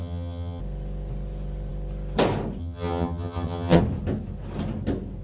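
A tool and towel being handled at a metal sandblasting cabinet while it is wiped down: two sharp knocks about a second and a half apart, with scuffing, rubbing and small clicks around them, over a steady low hum.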